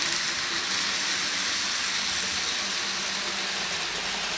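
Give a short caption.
N gauge model train, a Dapol Class 33 locomotive hauling coaches, running along the track with a steady rolling hiss and a faint motor hum. It grows louder as the train passes close.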